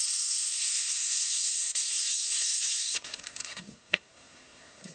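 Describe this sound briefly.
Wood lathe spinning a large wooden disc while a hand-held turning tool cuts into it, a dense, rapid, uneven scraping chatter of the tool on the wood.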